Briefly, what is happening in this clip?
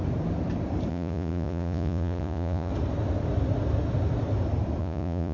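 Steady cabin noise of an Airbus A380-861 in flight: a low, even rush of airflow and engine drone.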